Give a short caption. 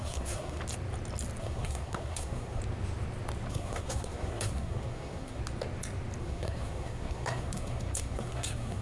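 Close-miked chewing and biting of chicken eaten by hand, with many short mouth clicks scattered throughout. A steady low hum runs underneath.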